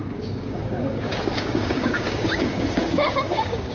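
Pool water splashing as a child plunges forward and swims in shallow water, starting about a second in, with children's voices over it.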